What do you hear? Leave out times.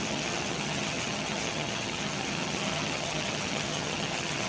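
Steady machinery noise from a running truck-loading conveyor and the flour mill plant, an even rushing hum with a faint steady tone.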